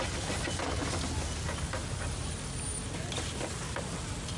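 Busy street market ambience: a steady low rumble and hiss, with scattered sharp clacks and faint voices in the background.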